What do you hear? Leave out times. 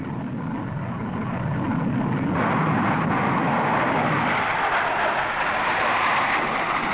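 Jet strike aircraft in flight.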